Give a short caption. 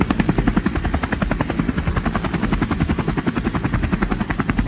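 Robinson R44 Clipper II piston-engined helicopter in flight, heard from inside the cabin: a steady, fast chop of the rotor blades over the drone of the engine.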